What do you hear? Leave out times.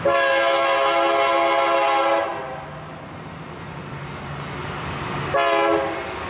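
Lead diesel locomotive's multi-chime air horn sounding a series of long and short blasts for the grade crossing as the freight approaches, while the locomotives rumble past.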